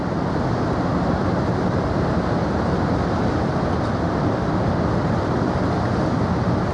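Steady wind on the microphone and waves on open water: an even rushing noise with no distinct events.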